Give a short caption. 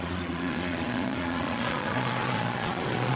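Twin-engine turboprop military aircraft taking off and climbing out, a steady propeller drone whose low hum drops in pitch as one plane passes.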